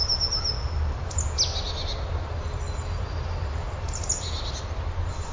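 Small songbirds calling with short, high chirps and quick trills a handful of times, faint, over a steady low rumble.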